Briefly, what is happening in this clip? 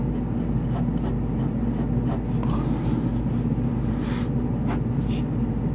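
Pencil lead sketching on paper: light, scattered scratchy strokes of drawn lines and an ellipse, over a steady low hum.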